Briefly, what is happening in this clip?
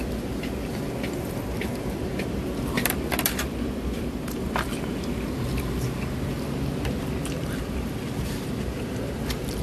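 A plastic fork clicking and scraping in a clear plastic salad bowl, with crunchy bites and chewing, over a steady low background rumble. The clicks are scattered.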